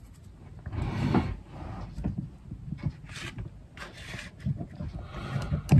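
Hands crumbling and pushing aside damp peat-and-perlite potting mix around a plant's root ball on a tray: scattered soft rustling and crackling, with one louder knock near the end.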